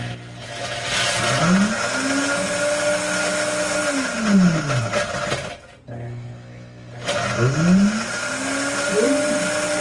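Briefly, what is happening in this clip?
Vevor Professional 68 oz blender crushing ice on its crushed-ice preset, with its sound-dampening enclosure closed.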